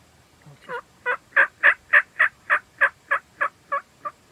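A hen turkey's yelping series: about a dozen short yelps, roughly three a second, beginning about a second in, loudest in the middle and softer over the last few.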